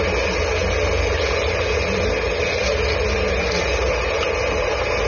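Tap water running steadily into a bathroom sink as it fills.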